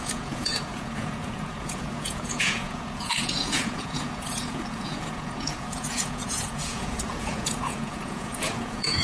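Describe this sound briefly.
Eating sounds: a metal spoon clinking and scraping on a ceramic plate, with chewing between the strokes.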